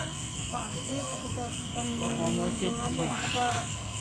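Crickets chirping steadily in a high, continuous trill, with faint voices of people talking in the background.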